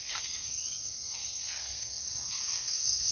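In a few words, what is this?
crickets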